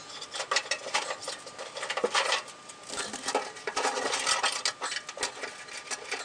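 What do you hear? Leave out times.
Irregular small clicks, scrapes and rustles of hands working a wiring harness, tape and pull line into a car's rear body.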